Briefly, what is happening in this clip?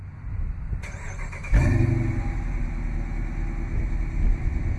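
2015 Dodge Charger R/T's 5.7-litre HEMI V8 heard at the exhaust tip, idling and being revved again and again.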